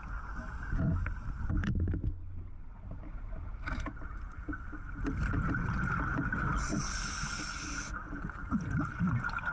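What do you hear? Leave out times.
Scuba regulator breathing heard underwater.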